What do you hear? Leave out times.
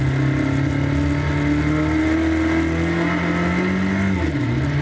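A 1300cc stock car's engine heard from inside the car during a race, revving hard and loud, its pitch falling as the driver lifts off for each corner and climbing again on the straights, several times over.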